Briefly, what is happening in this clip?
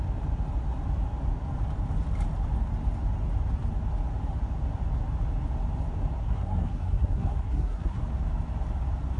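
Steady low drone of a truck's engine and road noise, heard from inside the cab while driving at an even speed.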